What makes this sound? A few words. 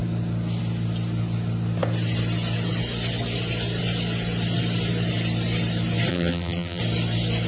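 faucet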